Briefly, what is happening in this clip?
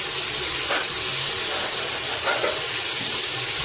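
Food sizzling in a pressure cooker pot on the stove as chopped spinach is mixed in, with scattered clicks and knocks against the pot.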